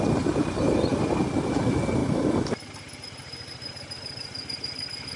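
Motorcycle riding along with wind buffeting the microphone, cutting off suddenly about two and a half seconds in to a quieter motorcycle engine idling, with a faint steady high whine above it.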